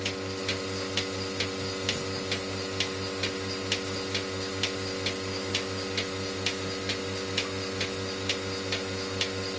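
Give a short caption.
Portable bucket milking machine running during milking.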